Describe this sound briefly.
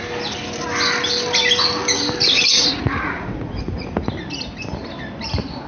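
Aluminium foil crinkling and rustling under hands, with a few sharp clicks, and birds chirping in the background.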